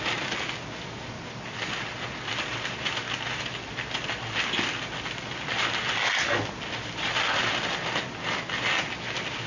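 Tissue-paper sewing pattern and instruction sheet rustling and crinkling as they are handled and folded, off and on, loudest at the start and about six and a half seconds in.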